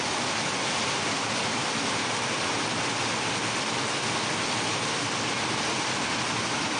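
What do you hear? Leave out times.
Heavy rain pouring steadily onto wet brick paving and flooded ground, an even, unbroken hiss.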